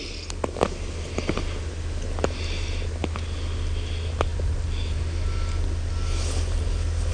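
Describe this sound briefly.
Steady low rumble of wind buffeting the microphone.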